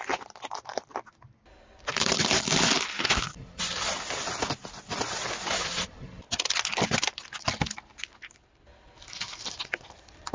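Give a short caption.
A car tyre rolling slowly over small objects on pavement and crushing them, including glass marbles and small round sweets. It makes a series of crunching and crackling noises that come in several separate bursts, with short pauses between them.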